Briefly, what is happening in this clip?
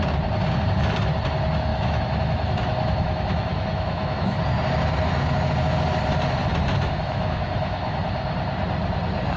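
Scania L94UB Wright Solar single-deck bus heard from inside the passenger saloon while driving: a steady low diesel engine drone with a constant whining tone over it. Short rattles and knocks from the bus body come now and then.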